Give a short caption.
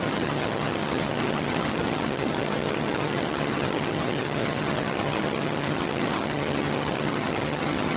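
Waterfall: falling water rushing in a steady, unbroken roar of even loudness.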